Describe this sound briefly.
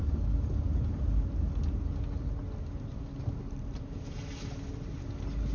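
Hyundai Santa Fe driving slowly over a bumpy dirt track, heard from inside the cabin: a steady low rumble of engine, tyres and suspension with many small knocks and rattles.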